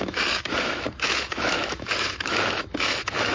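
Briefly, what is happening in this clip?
Pull-cord manual food chopper worked in quick repeated pulls, its spinning blades whirring and rattling inside the jar as they chop and mix fried chicken salad.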